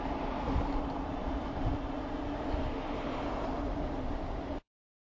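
Riding noise from an e-bike at speed: wind buffeting the microphone and road noise, with a faint steady hum underneath. It cuts off suddenly about four and a half seconds in.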